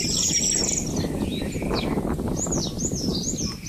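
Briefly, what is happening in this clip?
Songbirds chirping and singing.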